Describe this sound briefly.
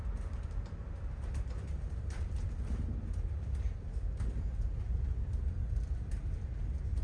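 Inside a moving city bus: steady low engine and road rumble.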